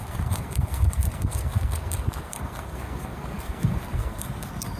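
Lop-eared rabbits chewing dandelion stems and leaves: rapid, irregular crunching clicks. A low rumble fades out over the first two seconds.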